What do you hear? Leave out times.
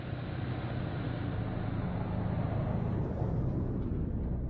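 A Nissan pickup towing a small off-road camper trailer drives past on packed snow: its engine runs with a steady low hum over the noise of tyres on snow.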